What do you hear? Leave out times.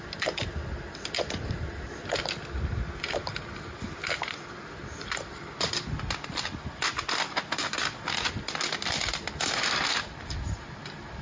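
Nail polish factory machinery clattering: rapid, irregular clicks and clacks over a low rumble.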